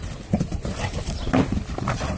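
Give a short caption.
American bulldogs playing rough, tugging and scuffling on grass.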